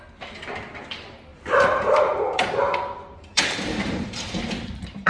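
A dog barking several times in quick succession, followed by a stretch of quieter rustling noise.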